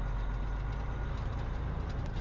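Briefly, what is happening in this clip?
Diesel semi truck engine running, heard from inside the cab as it drives slowly over gravel and a dirt field lane.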